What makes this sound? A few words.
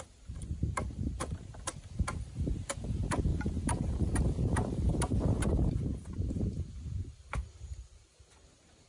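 chopping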